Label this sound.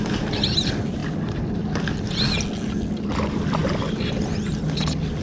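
fly line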